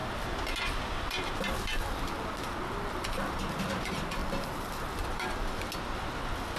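Metal spatulas clicking and scraping against a flat steel griddle as thick millet pancakes are turned and moved, a few sharp irregular clicks over a steady background hiss.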